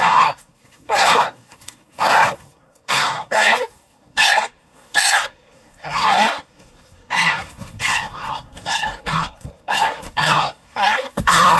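Domestic grey geese honking over and over, about one or two loud honks a second, as they are grabbed and handled.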